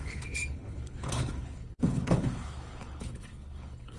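Split firewood being pushed into the firebox of a homemade sheet-metal wood stove, with soft knocks and scrapes of wood against the metal.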